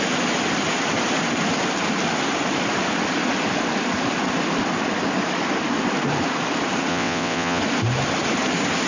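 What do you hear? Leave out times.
Creek water running over rock ledges: a steady rushing.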